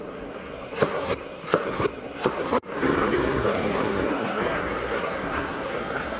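Surf washing up a stony beach, with a few short sharp clicks in the first half. After a sudden cut about two and a half seconds in, the wash of breaking waves becomes louder and steadier.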